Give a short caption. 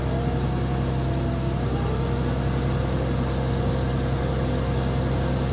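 MAN CLA 26.280 concrete mixer truck's six-cylinder diesel running steadily with the truck standing still and its mixer drum turning.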